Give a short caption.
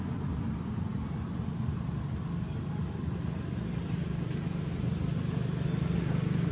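Steady low rumble like a motor vehicle engine running.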